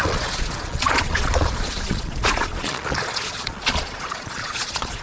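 Oars dipping and splashing as an inflatable dinghy is rowed, in uneven strokes, with wind noise on the microphone.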